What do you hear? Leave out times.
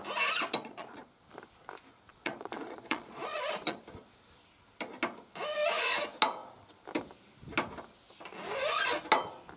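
A wrench tightening a brass flare nut onto a mini-split outdoor unit's service valve.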